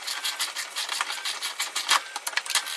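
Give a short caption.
Socket ratchet clicking in rapid, even strokes as a 10 mm bolt is run in.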